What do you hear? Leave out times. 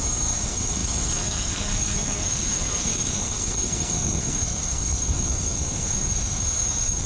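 E-flite Blade mCP X micro RC helicopter heard from its onboard camera: the upgraded brushless main motor gives a steady high whine over rotor buzz and rumbling wind on the microphone.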